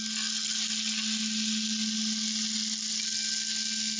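A rainstick being tipped upright, a steady rushing hiss of its filling pouring down the tube, over the steady low hum of a crystal singing bowl rubbed with a wand. Fainter, higher ringing tones join about three seconds in.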